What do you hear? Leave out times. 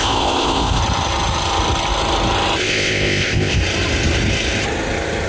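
Outdoor town-centre street ambience: a steady background of distant traffic and a low rumble. The background changes abruptly a few times.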